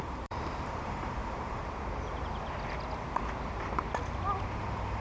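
Tennis ball bouncing on the clay court and then struck by a racket, a sharp pop a little after four seconds in, over a steady low background rumble.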